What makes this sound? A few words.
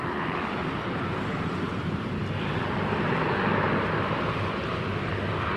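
turboprop aircraft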